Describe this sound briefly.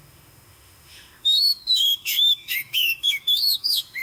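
Oriental magpie-robin singing.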